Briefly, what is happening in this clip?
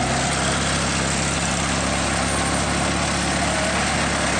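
Engine of a small tracked crawler carrier running steadily.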